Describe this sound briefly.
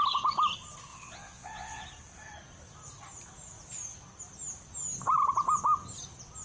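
Male zebra dove cooing.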